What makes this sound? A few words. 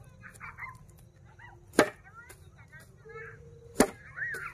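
grass bundle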